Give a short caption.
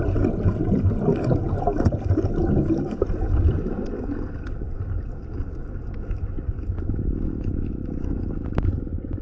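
Water heard through a camera at and below the sea surface: a steady muffled low rumble.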